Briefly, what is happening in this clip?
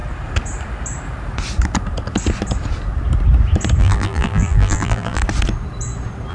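Computer keyboard typing: keys clicking in quick, irregular runs as a sentence is typed out.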